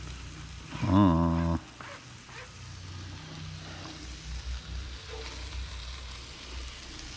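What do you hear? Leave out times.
Beef and chicken strips frying in a large pan, a steady sizzle.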